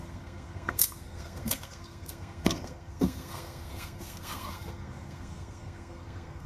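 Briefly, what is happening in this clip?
Gulps from a plastic drink bottle.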